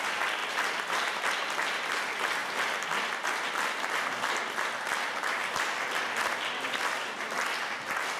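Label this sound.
applause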